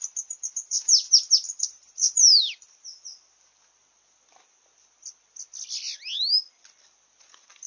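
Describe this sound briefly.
Bananaquits singing.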